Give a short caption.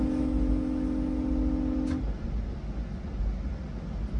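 GO Transit commuter train's horn sounding the grade-crossing signal, long, long, short, long.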